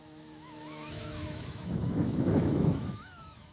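Eachine E200 Pro RC scale helicopter flying low past, its electric motor and rotor sound rising to a peak about two and a half seconds in, then fading as it moves away.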